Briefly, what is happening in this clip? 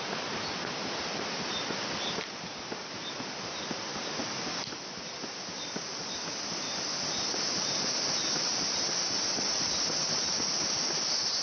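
Steady rush of a river flowing through forest.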